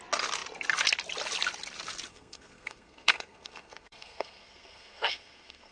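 Shallow rock-pool water sloshing and splashing as a hand moves a seashell through it, strongest in the first half, followed by a single sharp click about halfway through.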